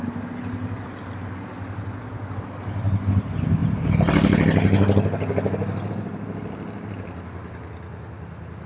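A motor vehicle drives past on the street: engine hum and road noise rise to a peak about four and a half seconds in, then fade away.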